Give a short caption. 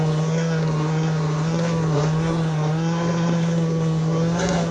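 Jeep Grand Cherokee's engine held at steady high revs while the SUV is stuck in deep mud and being pulled out on a tow strap.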